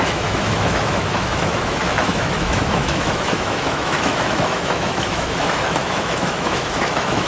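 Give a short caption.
Heavy rain mixed with hail pelting down on the street and roofs: a dense, steady hiss, with a few sharper knocks standing out.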